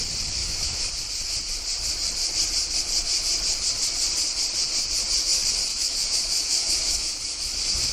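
Chorus of cicadas: a dense, high, steady buzz with a fine pulsing texture. Under it is a low rumble from the bicycle's tyres rolling on the road.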